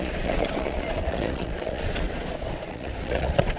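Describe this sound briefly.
Cyclocross bike tyres running down a sandy descent, a steady rushing and grinding.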